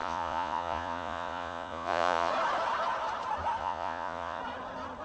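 Canned laugh track: a crowd laughing, cut in afresh about one and a half seconds in.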